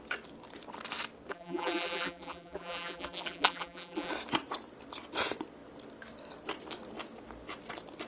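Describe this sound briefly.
Close-miked eating.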